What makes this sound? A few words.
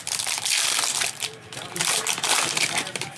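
card pack wrapper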